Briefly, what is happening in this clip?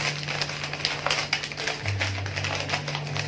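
Wrapping paper rustling and crinkling in irregular bursts as it is folded and pressed around a bouquet of wax roses, over a low steady hum that shifts in pitch a few times.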